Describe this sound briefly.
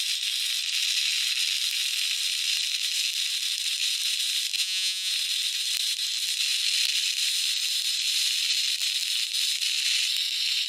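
TIG welding arc on steel plate with filler rod fed by hand.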